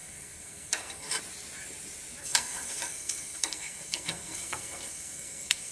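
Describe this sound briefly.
Metal tongs clicking and scraping against a cast-iron griddle as onion pieces and green peppers are turned while they roast, over a steady light sizzle. The clicks come irregularly, about a dozen of them.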